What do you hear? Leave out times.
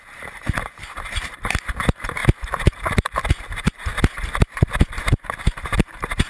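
Action camera strapped to a trotting dog.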